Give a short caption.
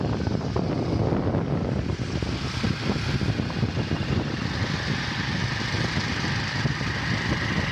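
Motorcycle riding along with its engine running steadily, wind buffeting the phone's microphone.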